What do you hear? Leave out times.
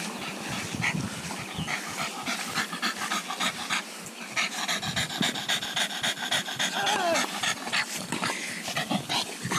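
Boston terrier panting rapidly and rhythmically, out of breath from running after a ball.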